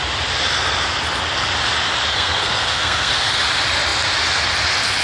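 Steady outdoor background noise: an even hiss with a low rumble underneath.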